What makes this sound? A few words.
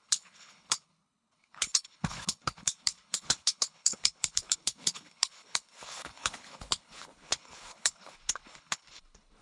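tent fabric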